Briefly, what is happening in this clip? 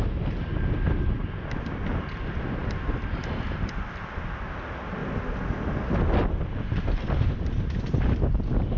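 Low wind noise buffeting the microphone of a bicycle-mounted action camera while riding.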